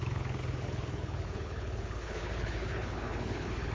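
A motorcycle engine idling close by with a steady, evenly pulsing low putter that eases a little after the first second or two.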